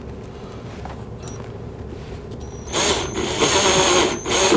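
Cordless drill with a nut-driver bit driving a self-tapping screw through an aluminum L-bracket. The drill runs for about a second and a half starting about two and a half seconds in, then gives a short second burst near the end.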